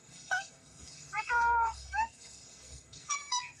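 Indian ringneck parakeet making a few short meow-like calls, mimicking a cat, with two sharp high chirps near the end.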